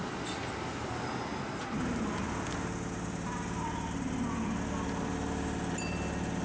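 Kintetsu electric train moving slowly through the station, giving a steady low hum with a few gliding tones. The hum starts suddenly about one and a half seconds in, after a quieter stretch of rumble.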